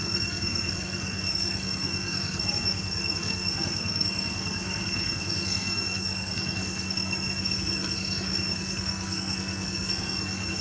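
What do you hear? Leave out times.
Steady, even, high-pitched drone of insects, with a low hum underneath. A few faint, short chirps come over it now and then.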